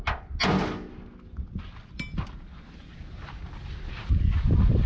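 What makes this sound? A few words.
sledgehammer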